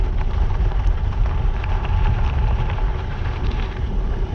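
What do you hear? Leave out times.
Steady wind noise buffeting a GoPro's microphone while a gravel bike rolls along, over the rumble of its tyres on a gravel path.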